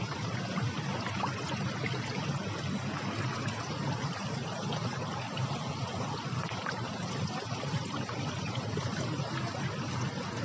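Shallow water running steadily over a stone channel in a garden water feature, with one sharp click about two-thirds of the way through.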